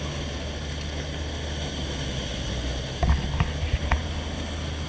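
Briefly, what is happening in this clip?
Boat engine running steadily as the boat moves through the marsh.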